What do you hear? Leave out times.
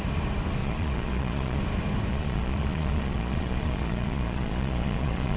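Steady road and engine noise inside a car's cabin at highway speed: a constant low rumble with a steady hum, unchanging throughout.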